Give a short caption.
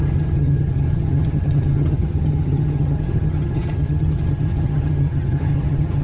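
The Boeing 777-300ER's GE90 turbofan engines at takeoff power, heard from inside the cabin.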